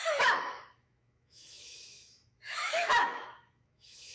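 A woman's really loud, forceful shouted exhalations from the belly in the 'wood chopper' breathing exercise: two shouts about three seconds apart, each breaking off sharply. A hissing in-breath follows each shout, ready for the next.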